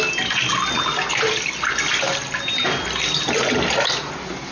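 Water splashing and sloshing in a plastic basin as hands wash fish heads and scraps, in short irregular splashes that die down about four seconds in.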